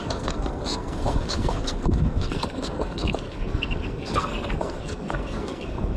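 Water splashing and dripping close by, with scattered small clicks and knocks and one sharp, louder thump about two seconds in.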